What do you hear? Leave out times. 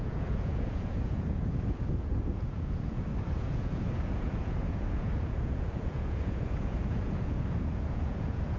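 Steady wind rush buffeting the microphone of a skier on the move, mixed with the hiss of skis gliding over groomed snow.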